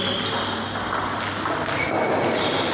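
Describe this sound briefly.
Table tennis ball clicking off the paddles and the table during a rally, a series of sharp, short clicks.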